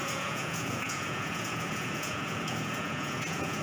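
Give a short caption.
Coconut shell and husk grinder machine running steadily: a dense mechanical whir with a steady hum, and scattered faint ticks on top.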